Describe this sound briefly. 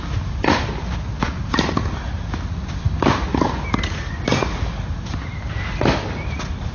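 Tennis warm-up rally on a clay court.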